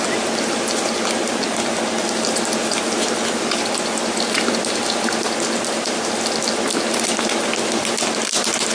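Small wet clicks and smacks of a baby Netherlands Big Line ferret licking and chewing at a stick-pouch treat, over a faint steady hum. The clicks come scattered at first and grow busier and louder near the end.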